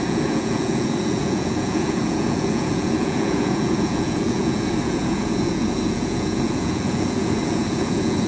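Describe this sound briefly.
A machine running steadily: an even, unbroken drone with faint high whines above it, unchanging throughout.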